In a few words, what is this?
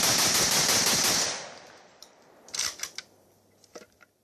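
shotgun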